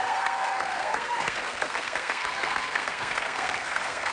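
Studio audience applauding, a dense steady clapping with a few voices calling out over it.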